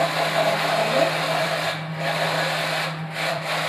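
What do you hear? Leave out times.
A long lever-mounted paddle stirring thick, hot loukoumi (Turkish delight) mixture in a large copper cauldron, scraping around the pan in long rasping strokes with brief breaks between them.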